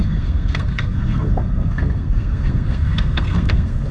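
Steady low rumble of wind and water around a small fishing boat, with a few short, sharp clicks and taps about a second in and again near the end, while an angler fights a fish on a bent rod.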